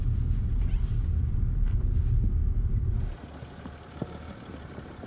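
Land Rover driving on a snow-covered road, heard from inside the cabin as a steady low rumble. About three and a half seconds in, it cuts off suddenly to a much quieter low hum with a few faint clicks.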